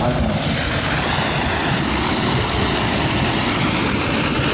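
Steady rushing of a flood-swollen river, with wind buffeting the microphone.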